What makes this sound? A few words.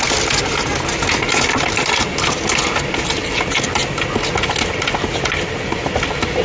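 cat toy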